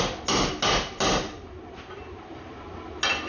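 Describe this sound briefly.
Ball-peen hammer striking a steel plate clamped in a bench vise, about a dozen sharp metallic blows in short runs, each ringing briefly. The blows are hammer-forming a radiused edge into the steel repair plate.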